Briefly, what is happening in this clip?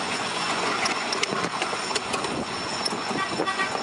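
A ride-on miniature railway train running along its track, a steady rumble of wheels on rail with scattered clicks.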